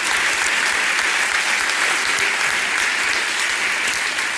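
Studio audience applauding, many hands clapping steadily.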